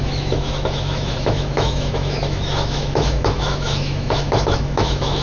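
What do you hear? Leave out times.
Chalk on a chalkboard as words are written: many short taps and scratchy strokes at an uneven pace, over a faint steady low hum.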